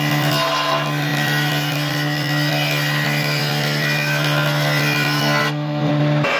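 Woodworking jointer running, its motor giving a steady low hum, while a timber block is fed across the spinning cutter head with a continuous planing noise. The hum cuts off suddenly near the end.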